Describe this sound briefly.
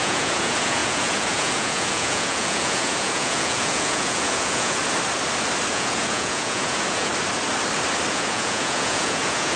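South Boulder Creek's water rushing over rocks: a steady, unbroken rush.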